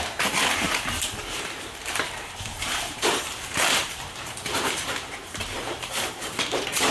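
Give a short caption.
Plastic and foam packaging rustling and crinkling as it is pulled off a folded e-bike, with a few sharp snaps and clicks scattered through.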